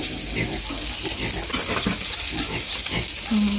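Chunks of meat sizzling on a wire grill over hot charcoal, fat spitting and crackling with scattered sharp pops.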